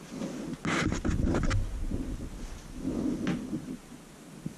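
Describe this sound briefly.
Kitten scuffling and pouncing on tatami mats after a small toy dragged on a string.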